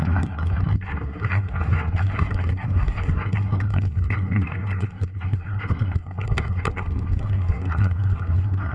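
Mountain bike being ridden over muddy singletrack, heard through an onboard action camera: a steady low rumble of tyres and wind on the microphone, with frequent rattles and clicks from the bike over bumps.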